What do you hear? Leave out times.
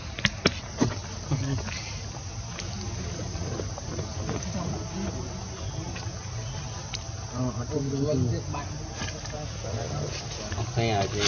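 Steady, unbroken high-pitched drone of insects in the forest, one even tone throughout.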